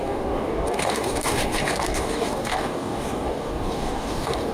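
Water sloshing and splashing as a caught fish goes into a mesh keepnet in the shallows: a cluster of short splashes and drips over about two seconds, then one more near the end.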